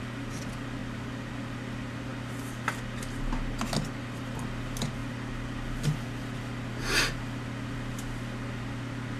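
Trading cards and clear plastic card holders being handled: a few faint clicks and taps, and a brief slide or rustle about seven seconds in, over a steady low hum.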